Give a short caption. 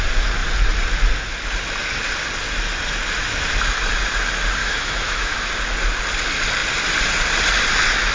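Whitewater rapids rushing around a kayak, an even churning hiss over a steady low rumble.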